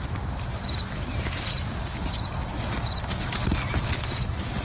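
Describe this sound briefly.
Morgan horses crowding right up to the microphone, with soft movement sounds and a few sharp knocks and clicks of contact.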